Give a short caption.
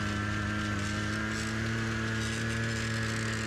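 Small petrol mini tiller's engine running steadily at working speed while it churns the soil.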